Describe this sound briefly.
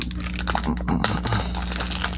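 Foil Pokémon booster pack wrapper being torn open and crinkled by hand, a dense run of crisp crackles and tearing noises.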